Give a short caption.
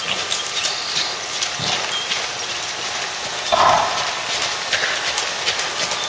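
Hoofbeats of a ridden Canadian Warmblood horse moving around an indoor arena on dirt footing, a run of soft irregular clip-clops.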